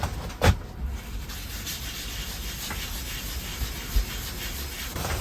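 Paper towel rubbing over bare sycamore wood as it is wiped clean. There is a sharp click just under half a second in, a soft knock about three and a half seconds in, and a louder spell of rubbing near the end.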